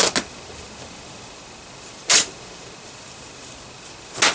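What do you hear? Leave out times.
Cloth flag being handled and crumpled.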